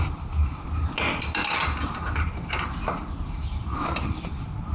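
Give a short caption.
Metal hand tools clinking against a motorcycle's shift linkage as it is worked on, with scattered sharp clinks.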